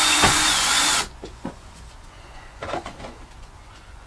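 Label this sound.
cordless drill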